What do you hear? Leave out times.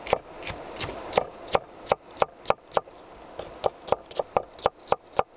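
Wavy-bladed knife chopping bell pepper into thin strips on a wooden cutting board.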